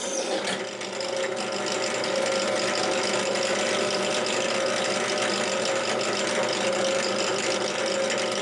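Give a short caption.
Benchtop drill press running with a steady motor hum.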